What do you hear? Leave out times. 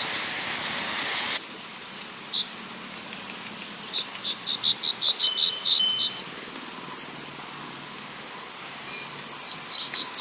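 Insects trilling in a steady, high-pitched drone.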